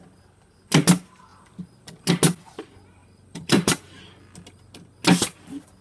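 DeWalt 18-gauge pneumatic brad nailer firing four times, about a second and a half apart, each shot a sharp double crack, driving 1¼-inch brad nails through a trim strip into a board in single-shot mode.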